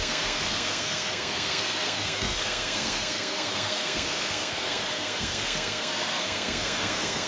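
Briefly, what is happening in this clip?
Canister vacuum cleaner running.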